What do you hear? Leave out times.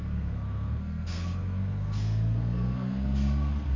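2010 Pierce Arrow XT fire engine's diesel engine revving up and down while it backs up.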